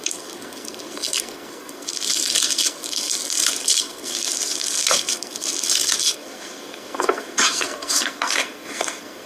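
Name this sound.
potato masher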